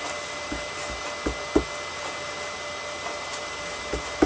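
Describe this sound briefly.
Rubber stamp on a clear acrylic block set down on paper, giving soft knocks.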